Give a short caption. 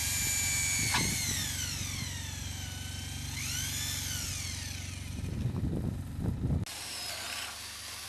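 Corded electric drill boring a hole through a flat steel bar.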